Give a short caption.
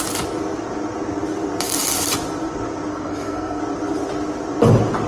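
Car-body workshop sounds.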